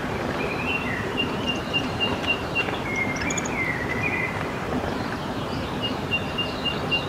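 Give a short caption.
Bird calls in forest.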